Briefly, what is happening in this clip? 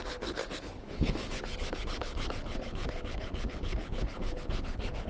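Hand sanding with folded 180-grit sandpaper on a plastic wheel trim: quick back-and-forth rubbing strokes that smooth the repaired spots ready for primer.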